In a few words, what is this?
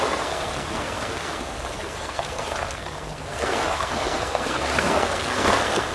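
ocean waves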